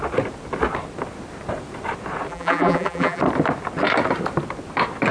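Hands handling a removed ATV ignition coil and its wiring against the plastic bodywork: a run of irregular clicks, taps and rustles, busier and louder in the second half.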